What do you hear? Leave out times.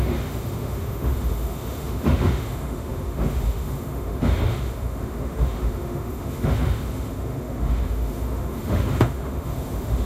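AN-8800 diesel railcar running along the line, heard from inside the cab: a steady low engine drone with wheels knocking over the rail joints.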